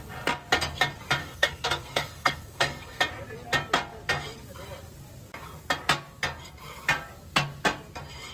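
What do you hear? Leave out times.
Metal spatulas clacking and scraping on a large flat tawa griddle as fish katakat is chopped and tossed, over a steady sizzle.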